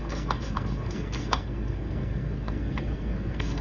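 A few short spritzes of water from a plastic trigger spray bottle onto curly hair, with light clicks and rustling as fingers work the wet curls.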